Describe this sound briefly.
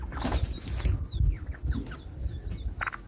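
Birds at a seed feeder: scattered sharp taps and scratches.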